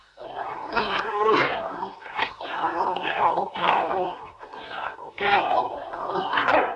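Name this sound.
dog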